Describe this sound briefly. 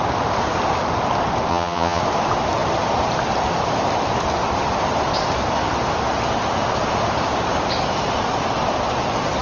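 Steady, even rushing background noise, rain-like.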